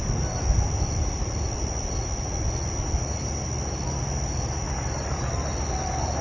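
Night insects, crickets, chirping in a steady high trill over a continuous low rumbling background noise.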